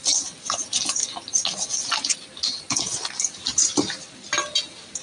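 Gloved hands kneading marinated quail in a stainless steel bowl, giving irregular light clicks and taps, several a second, as the meat and glove work against the bowl.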